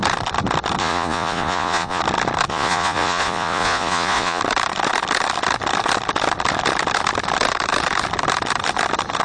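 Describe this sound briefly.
Steady rushing wind and tyre noise from a bicycle being ridden, with a constant fine rattling and crackling.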